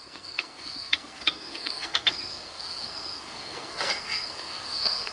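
Scattered light metallic clicks and taps from handwork at the engine's crankshaft pulley, a cluster in the first half and another about four seconds in, over a steady high chirping of crickets.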